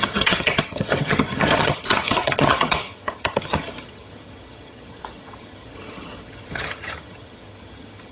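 Plastic laundry-pod pouch crinkling as it is handled and opened, dense for about three seconds, then a few scattered crackles.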